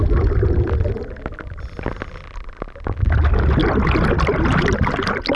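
Underwater bubbling and rushing water against a mask-mounted GoPro's housing, in two long surges of low rumble and crackle, as a diver rises through a cloud of bubbles toward the surface.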